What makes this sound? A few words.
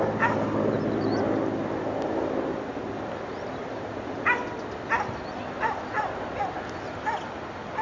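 dog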